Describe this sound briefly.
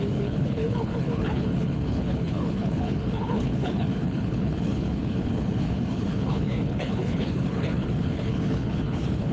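Steady cabin noise of an Airbus A310-300 on final approach, heard from a window seat over the wing: a dense, even rumble of the jet engines and airflow with a faint steady hum. Faint passenger voices sit underneath.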